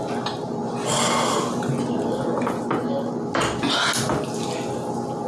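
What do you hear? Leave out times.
Close-up eating sounds of crispy fried chicken: the coating torn apart by hand and chewed, heard as scattered sharp clicks, crunches and mouth smacks.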